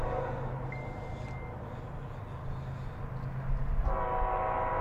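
Diesel locomotive air horn sounding a chord of several notes: one blast trails off about half a second in and a new long blast starts about four seconds in, over a steady low rumble.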